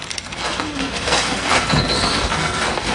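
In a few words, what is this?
sizzling meat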